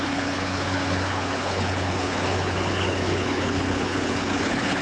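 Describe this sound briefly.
A train passes close by, growing louder to a peak.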